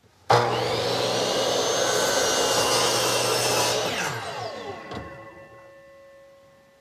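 DeWalt compound miter saw switched on with a sudden start, running at full speed while the blade is brought down through a wooden workpiece, then spinning down after the trigger is released: the motor's pitch falls and the blade rings fainter until it stops.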